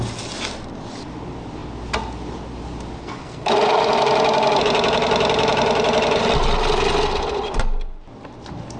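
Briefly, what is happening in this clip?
Electric food slicer's motor running with a steady whine in three stretches, cutting out and restarting. Between the runs there are short knocks and clatter of metal parts being handled.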